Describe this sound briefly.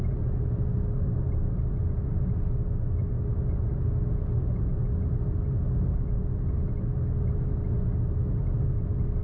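A car being driven at a steady speed: a constant low rumble of tyres on the road and engine, with a steady hum running through it.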